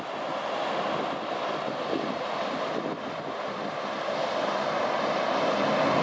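Steady rushing noise with no clear engine tone, swelling slightly about four and a half seconds in.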